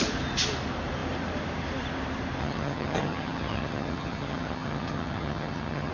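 Long Island Rail Road diesel push-pull train standing at the platform, its engine running with a steady low hum. Two short hisses come about half a second apart near the start, and a single sharp knock about two and a half seconds in.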